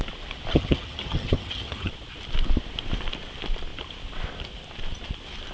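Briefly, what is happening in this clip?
Footsteps and rustling of a person walking a dirt forest trail, with irregular scuffs and knocks, under a steady high-pitched hum.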